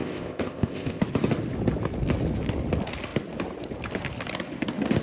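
Fireworks crackling and popping: a dense, irregular run of sharp cracks that goes on without a break.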